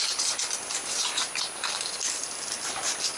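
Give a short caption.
Abrasive paper rubbed rapidly back and forth on enamelled copper wire at a small motor armature, scraping off the enamel so the wire can make electrical contact.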